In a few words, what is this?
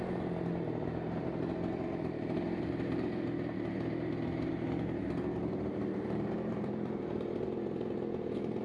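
generator engine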